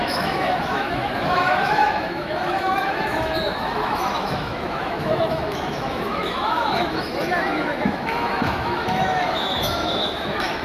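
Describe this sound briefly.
Basketball bouncing on a hardwood gym floor during play, over steady crowd chatter echoing in a large gymnasium.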